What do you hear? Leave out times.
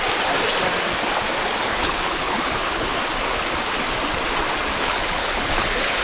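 Shallow mountain creek running over rocks, a steady rushing of water.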